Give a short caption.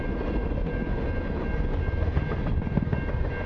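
Freight train's tank cars rolling past at close range: a steady rumble of steel wheels on the rails, with a steady high-pitched tone running over it.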